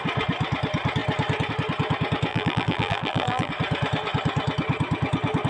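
Small fishing boat's engine running steadily under way, a rapid even putter of about ten beats a second.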